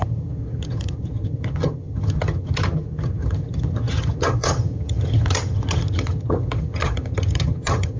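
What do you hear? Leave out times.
Clear plastic lid of a takeaway bento box being pried open and lifted off.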